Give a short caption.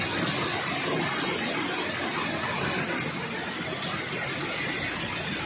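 Heavy rain pouring steadily.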